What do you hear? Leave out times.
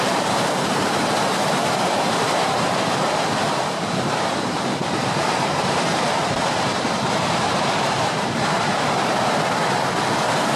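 Ocean waves washing in and out, blended with steady brown noise.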